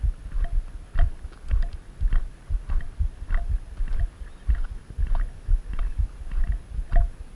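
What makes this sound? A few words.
footsteps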